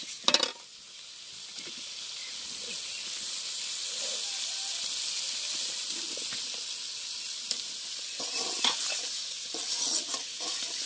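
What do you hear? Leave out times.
Chicken gizzards sizzling in hot oil and masala in an aluminium kadai, with a steel ladle stirring and scraping against the pan.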